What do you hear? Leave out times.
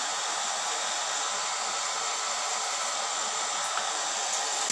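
Hair dryer blowing hot air along a TV's LED backlight strip to loosen its adhesive for removal.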